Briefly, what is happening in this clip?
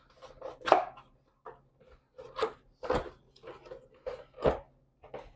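Packaging of new lights being opened and handled: scattered knocks and clicks.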